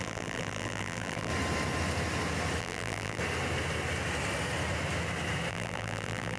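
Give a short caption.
National 'Premium' combine harvester running steadily under load while harvesting mung beans: the engine's drone mixed with the noise of its cutting and threshing machinery, with no change in pace.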